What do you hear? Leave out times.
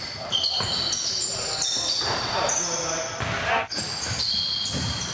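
Live sound of an indoor basketball game: a basketball bouncing on the hardwood court and players' voices, echoing in a large gym.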